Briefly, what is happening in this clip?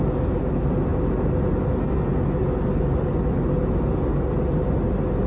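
Steady cabin noise of a jet airliner in flight after take-off: engines and rushing air make a constant, even low din.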